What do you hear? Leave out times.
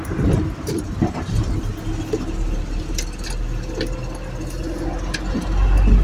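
Iveco Daily truck's diesel engine running as the truck drives, heard from inside the cab, with light rattles and clicks.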